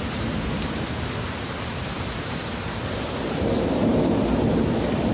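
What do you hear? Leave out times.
Steady rain falling.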